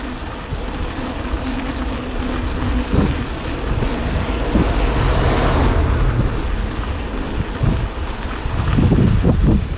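Wind buffeting the microphone of a chest-mounted camera on a moving bicycle, over a steady low rumble of the tyres on the road. A car passes, swelling and fading around the middle, and a run of knocks and rattles comes near the end.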